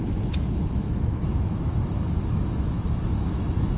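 Steady low rumble of wind on the microphone mixed with storm-drain runoff flowing into the pond, with one sharp click about half a second in.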